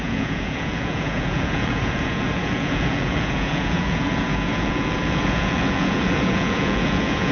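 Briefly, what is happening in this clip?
Motorcycle underway, with heavy wind and road noise over the engine.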